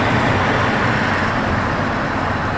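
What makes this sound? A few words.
vehicle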